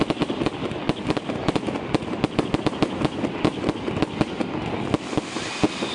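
Fireworks display: aerial shells bursting into white crackling stars, a dense, rapid crackle of many sharp pops that thins out about a second before the end.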